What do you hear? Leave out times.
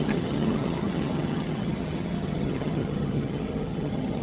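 Street traffic: a motor vehicle's engine running close by over road noise.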